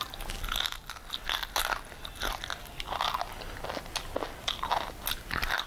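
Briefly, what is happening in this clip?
Close-miked eating: repeated crunching bites and wet chewing of crunchy food.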